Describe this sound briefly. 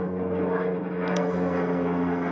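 Airbus H225M Super Cougar twin-turbine military helicopter flying overhead: a loud, steady drone of engines and rotor whose pitch drifts slowly as it moves.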